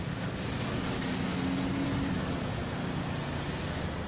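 Street traffic going by, with a passing car's low engine hum swelling and fading about a second in over a steady road noise.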